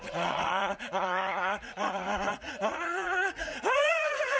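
Drawn-out wailing calls, about five in a row, each bending up and down in pitch; the last one, near the end, rises and falls in a long arch.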